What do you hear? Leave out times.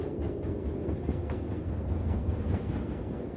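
Sri Lankan diesel-hauled passenger train running along the track, with a steady rumble and its wheels clacking over the rail joints.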